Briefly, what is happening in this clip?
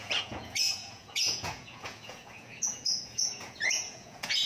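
Young Javan myna calling.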